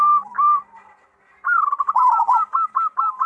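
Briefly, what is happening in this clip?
Zebra dove (perkutut) cooing with a full, big voice.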